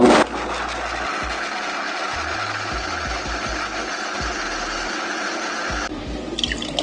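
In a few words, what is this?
blender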